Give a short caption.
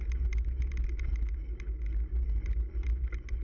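Cyclocross bike ridden over grass, leaf litter and dirt, heard from a handlebar-mounted camera: a steady deep rumble of tyres and wind on the microphone, with frequent small rattles and knocks from the bike.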